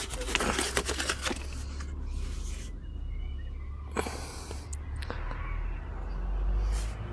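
Dust cover of a car's front shock absorber being worked off by gloved hands: scraping and rubbing of the tube against the shock body, with a single knock about three and a half seconds in.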